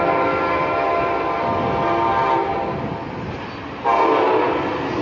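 Approaching passenger train's multi-note air horn: one long blast, a short break about three and a half seconds in, then a second blast, over the low rumble of the train.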